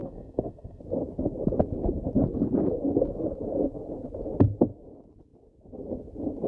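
Muffled rubbing and knocking of hands on a handheld camera's microphone as it is carried about, with a sharper knock about four and a half seconds in.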